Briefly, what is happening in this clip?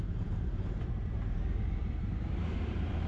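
Honda Talon X side-by-side's parallel-twin engine running at low revs, heard from the cab, as the machine crawls over a rough off-camber trail. The engine note rises and falls a little with the throttle.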